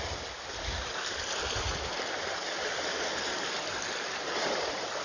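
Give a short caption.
Small sea waves washing in and breaking over a rocky shore.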